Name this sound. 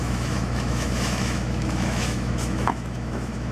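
transformer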